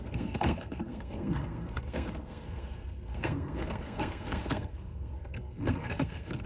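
Blister-carded die-cast toy cars clacking and rustling as they are rummaged through, with irregular sharp knocks about a second apart.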